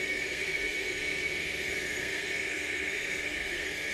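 A steady mechanical drone with a constant high whine, unchanging throughout.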